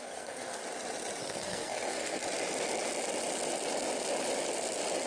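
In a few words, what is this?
camping stove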